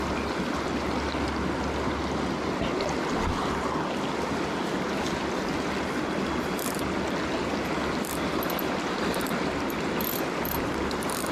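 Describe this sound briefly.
River current rushing steadily past the bank.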